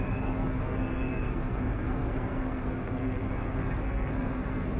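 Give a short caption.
Electric commuter train standing at the platform, running with a steady hum.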